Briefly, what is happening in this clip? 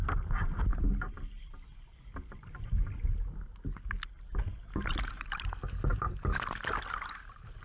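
Scuba diving sounds heard through an underwater camera.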